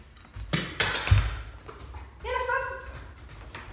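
Loud scuffling and rustling for about a second, then a short high-pitched whine from a German Shepherd about two and a half seconds in.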